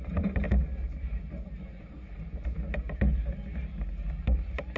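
Choppy harbour water and wind with a steady low rumble, broken by sharp knocks at irregular intervals. The loudest knocks come near the start and about three seconds in.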